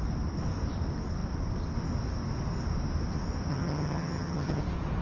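Crickets trilling, a steady high note with faint regular chirps above it, which stops about five seconds in. Under it runs a steady low rumble of city background noise.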